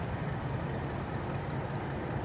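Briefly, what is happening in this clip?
Diesel locomotives at the head of a freight train running as they creep toward the platform, their engine sound growing louder as they near.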